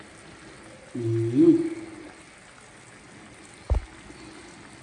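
Low steady hiss, with a man's short vocal sound about a second in and a single sharp knock just before four seconds.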